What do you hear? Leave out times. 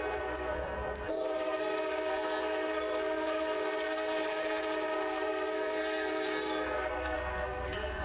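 Norfolk Southern diesel locomotive's air horn sounding a chord in three blasts.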